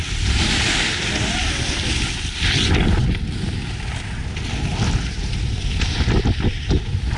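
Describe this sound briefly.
Wind buffeting the microphone with the hiss and scrape of snowboard edges carving across packed snow, the scraping swelling and fading with each turn.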